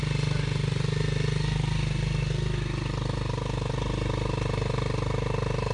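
Motorcycle engine of a tricycle (motorcycle with sidecar) running steadily as it drives along, with a fast, even pulse.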